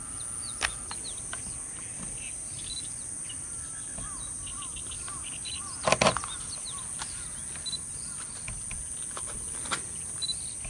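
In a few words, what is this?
insects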